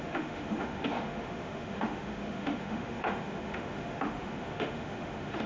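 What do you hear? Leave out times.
A cat's paw and claws batting a dangling pom-pom toy and hitting the sisal-wrapped post of a cat tree.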